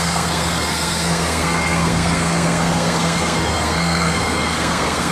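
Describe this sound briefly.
Sikorsky H-60 Black Hawk–family helicopters flying overhead.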